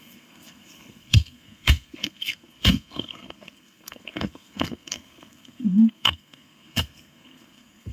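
Irregular sharp knocks and scrapes from a metal digging rod jabbed into forest soil and hands brushing through dry leaf litter, while a termite mushroom is dug out.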